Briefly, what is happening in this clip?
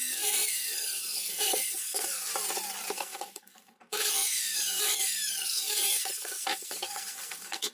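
Workshop work on wood: scattered knocks and clicks of handling.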